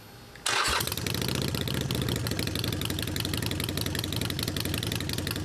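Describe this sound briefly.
Harley-Davidson Iron 883's air-cooled V-twin idling steadily through its stock exhaust.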